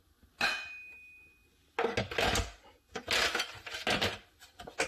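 Plastic rear cover of a SodaStream Fizzi soda maker being handled and fitted back onto the machine: a sharp knock about half a second in with a short ringing tone, then a run of clattering knocks and clicks as it is pressed into place.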